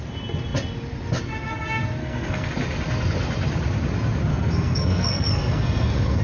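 Passenger express train running, a steady low rumble with two sharp clicks of the wheels over rail joints early on. A horn sounds briefly about a second in, and the rumble grows louder in the second half.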